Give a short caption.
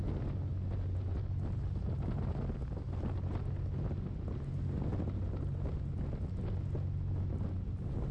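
Large powered catamaran ferry under way at speed: its engines give a steady low drone while the wake rushes along the hull and wind buffets the microphone.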